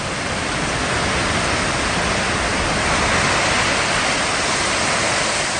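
Heavy ocean surf breaking over a sea-pool wall: a steady rush of churning white water, swelling a little around the middle.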